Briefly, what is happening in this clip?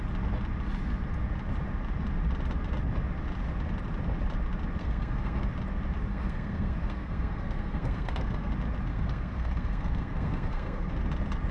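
Inside a JNR 113 series electric train running at speed: a steady, loud rumble of wheels on rail.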